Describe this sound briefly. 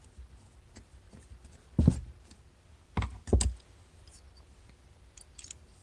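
Flathead screwdriver and aluminium carburetor body being handled while a brass jet is unscrewed: a few sharp clicks and knocks.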